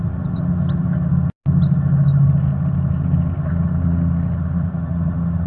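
Steady low rumbling hum picked up by a bird-box camera's microphone, broken by a brief total dropout about one and a half seconds in, with a few faint high ticks.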